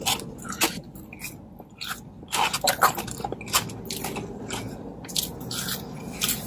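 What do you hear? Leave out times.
Close-up chewing and mouth sounds of a person eating French fries.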